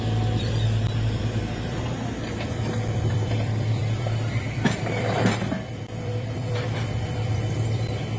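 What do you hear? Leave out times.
Excavator diesel engines running steadily.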